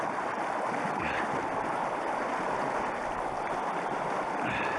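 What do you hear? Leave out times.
Fast-flowing mountain river rushing close by.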